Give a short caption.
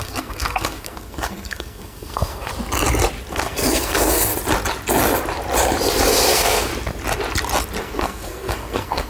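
People eating spicy cold noodles close to the microphone: constant wet chewing and crunching clicks.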